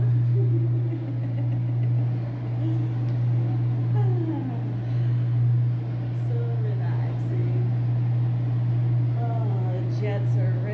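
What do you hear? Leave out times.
Bathtub faucet running into a filling whirlpool tub over a loud, steady low hum, with a person's voice heard at times.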